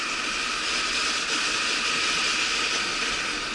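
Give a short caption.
Steady rushing noise of snowkiting.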